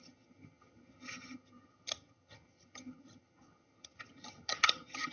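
Foil seal of a Kinder Joy egg being peeled back from its plastic shell by hand: faint crinkling and scattered small clicks, which grow louder and more frequent near the end.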